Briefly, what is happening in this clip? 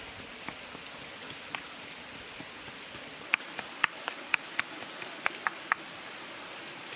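Open wood fire crackling.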